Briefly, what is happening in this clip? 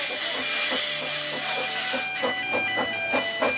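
Narrow-gauge steam locomotive pulling away, steam hissing from its cylinder drain cocks.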